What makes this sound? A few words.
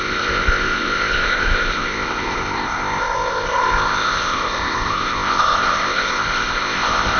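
go-kart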